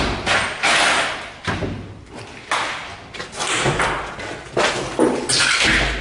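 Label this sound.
door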